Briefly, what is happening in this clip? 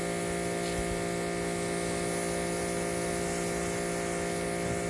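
Giraffe Tools wall-mounted electric pressure washer spraying through its wand.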